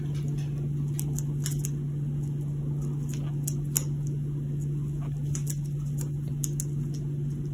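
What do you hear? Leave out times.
Steady low hum throughout, with scattered faint clicks and taps from a budgerigar's beak as it pecks and plays with an elastic band on a cloth-covered table.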